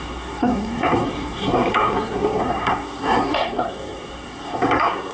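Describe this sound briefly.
A metal boring bar is slid by hand through the bore of a steam locomotive cylinder casting on a lathe. It knocks and clinks against the metal in about a dozen irregular strikes, each ringing briefly.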